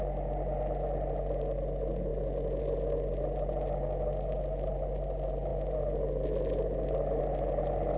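A steady, unchanging drone over a constant electrical mains hum.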